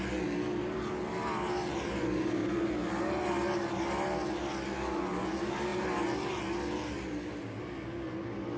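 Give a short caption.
Winged 410 V8 sprint cars racing flat out around a dirt oval, their engine notes swelling and fading as cars pass close by, again and again.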